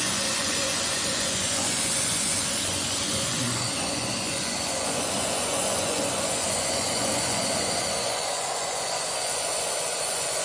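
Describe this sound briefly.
Steady hiss of air blowing through a hot-air heating tube used for PP glue sealing.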